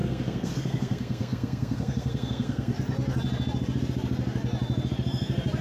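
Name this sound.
motorcycle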